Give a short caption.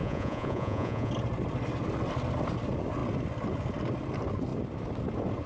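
TVS Apache RTR 180's single-cylinder four-stroke engine running steadily at low speed as the motorcycle rides over a rough dirt trail.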